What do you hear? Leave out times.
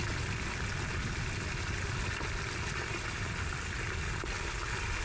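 Small whole fish frying in hot oil in an aluminium pot.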